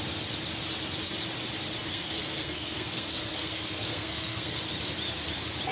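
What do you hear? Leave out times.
A pen of hundreds of ducklings and chicks peeping continuously, a dense chorus of short high cheeps.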